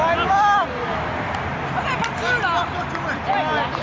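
Players shouting calls to one another during an ultimate frisbee game, loudest in the first second, with one sharp click a little after two seconds in.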